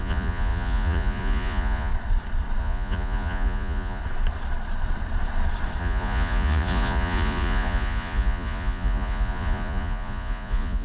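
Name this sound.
wind noise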